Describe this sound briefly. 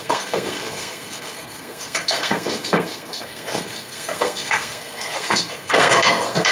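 Scattered metal clunks and scrapes as a Polaris 400 two-stroke ATV engine is worked loose and pulled out of its frame.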